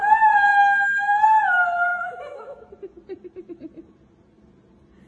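A domestic cat's long, drawn-out meow lasting about two seconds, dipping slightly in pitch at the end. It is followed by a short, quick stuttering sound that falls in pitch.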